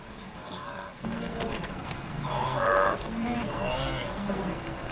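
A wildebeest herd calling: short nasal grunting honks, repeated and overlapping about once a second, the loudest near the middle and at the very end.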